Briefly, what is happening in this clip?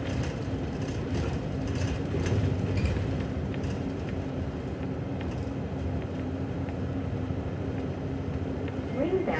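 Inside a moving city bus.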